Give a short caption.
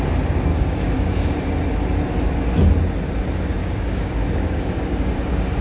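Scania R tractor unit's diesel engine idling steadily.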